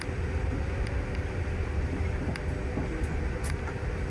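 Cabin noise inside a moving city bus: the steady low rumble of the engine and road, with a faint steady hum and a few short sharp clicks from the cabin.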